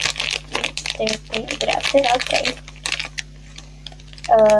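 Crinkly plastic wrapper of a toy packet being handled and pulled open: a quick run of crackles for about three and a half seconds, then a few more around three seconds in.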